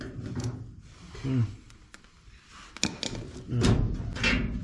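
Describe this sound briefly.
Sheet-metal access door of a Goodman gas furnace being worked loose and lifted off, with scattered clanks, knocks and scrapes of the metal panel at irregular moments.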